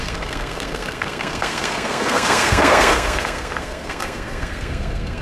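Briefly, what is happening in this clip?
Two-stroke chainsaw at work felling trees.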